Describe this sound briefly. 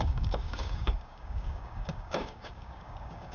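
Knife cutting vegetables on a table: a handful of separate sharp knocks of the blade, irregularly spaced, over a low rumble that comes and goes.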